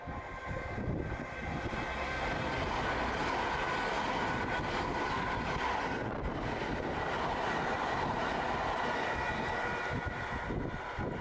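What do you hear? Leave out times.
Electrostar electric multiple unit on the move: the loud rumble and rush of the train on the track.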